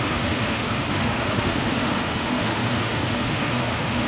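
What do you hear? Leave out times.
Mi-17 helicopter's turbine engines running at ground idle: a loud, steady rush of noise with a high, steady whistle.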